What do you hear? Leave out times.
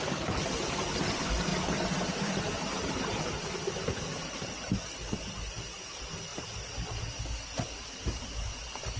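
Steady rushing of water like a nearby stream.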